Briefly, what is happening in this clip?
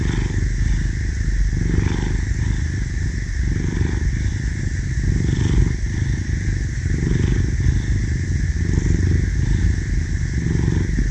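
Domestic tabby cat purring steadily and contentedly while its head is scratched.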